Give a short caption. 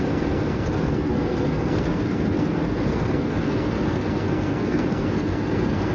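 Steady engine drone and road noise inside a truck cab cruising at constant highway speed, with an unchanging low hum.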